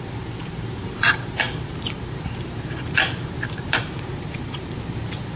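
A metal fork clinking against a ceramic dinner plate: a few sharp, short clinks, the loudest about a second in, over a low steady hum.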